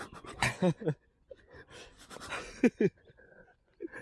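A man blowing on a forkful of hot stew in a few short breathy puffs, then a brief wordless vocal sound, falling in pitch, about three seconds in as he tastes it.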